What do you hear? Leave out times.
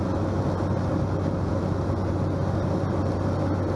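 Cessna 208 Caravan's Pratt & Whitney PT6A turboprop and propeller droning steadily at approach power, heard inside the cockpit, with a constant low hum and a steady whine above it.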